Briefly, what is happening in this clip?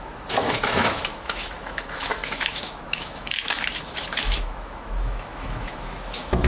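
A kitchen wall cabinet's lift-up door is worked while things on its shelf are handled, giving many small clicks and rattles and a few louder rustles.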